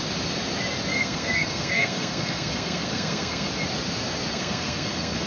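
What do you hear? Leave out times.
Rural outdoor ambience: a steady hiss with short, high birds' chirps scattered through it in little runs of two to five.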